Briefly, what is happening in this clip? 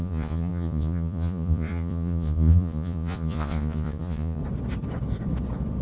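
Typing on a laptop keyboard.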